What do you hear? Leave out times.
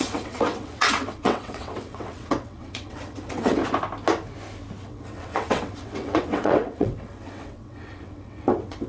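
Hard plastic housing parts of a pressure washer clattering and clicking irregularly as they are handled and fitted together around the pump.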